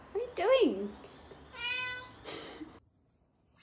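A domestic cat meowing: a long meow that rises and falls in pitch about half a second in, then shorter calls around two seconds in.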